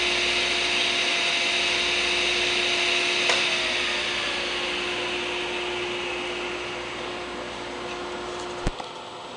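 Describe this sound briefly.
Table saw running with a steady hum while its blade cuts through a hardwood cutting-board blank.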